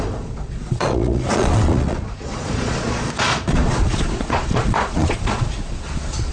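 Kittens wrestling on a blanket-covered sofa: faint rustling and scuffing of the fabric with soft thumps, the loudest a sudden scuff about three seconds in, followed by a run of quick scrabbling strokes.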